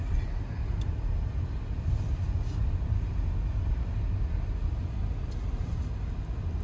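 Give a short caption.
A car rolling slowly, heard from inside the cabin: a steady low rumble of engine and tyres.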